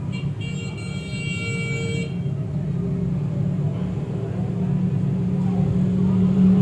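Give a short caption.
Battered chicken pakora pieces deep-frying in a wok of hot oil.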